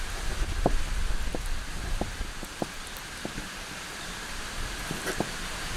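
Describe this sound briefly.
Steady rushing outdoor noise, with a scattering of short ticks from an Opinel stainless folding knife slicing raw salmon on a wooden plate.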